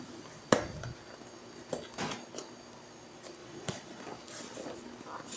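Sparse crinkling and rustling of a parcel's wrapping being handled and picked at by hand while trying to tear it open, with a few sharp clicks, the loudest about half a second in.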